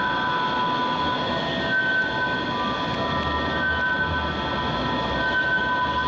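Manyosen MLRV1000 low-floor tram rolling slowly around a tight curve, its wheels squealing in several steady high tones over a low rumble, one of the tones swelling and fading several times.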